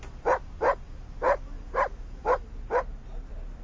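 A dog barking, six short barks in quick succession, about two a second.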